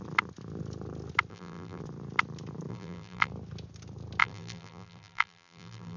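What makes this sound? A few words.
cat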